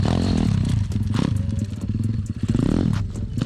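190 cc pit bike engine being ridden hard, revving up and down with the throttle, its pitch rising and falling several times. It dips briefly a little under two and a half seconds in, and a few sharp clicks sound over it.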